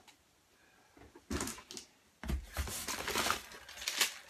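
Items being handled and pulled from a cardboard box of mixed goods: rustling and crinkling of plastic packaging and cardboard in a short burst, then a longer stretch, ending in one sharp click.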